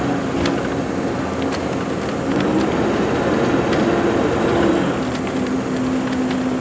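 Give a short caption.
A motor vehicle's engine and tyre noise, heard from inside the cabin while driving.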